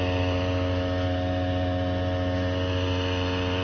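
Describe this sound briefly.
Sican 52cc two-stroke outboard motor running at a steady speed under load as it drives a kayak across the water.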